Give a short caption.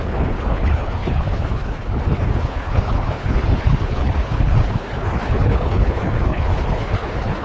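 River rapids rushing and churning around a canoe, with wind buffeting the microphone.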